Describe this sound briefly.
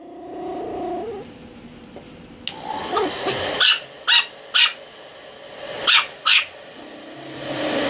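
Pomeranian puppy yapping: short, high-pitched barks in quick runs of two to five, with pauses between runs.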